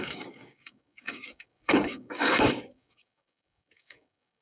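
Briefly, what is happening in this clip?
Metal legs and frame of a folding camping table clattering and clicking as they are unfolded and locked into place, with scattered knocks and handling rustles.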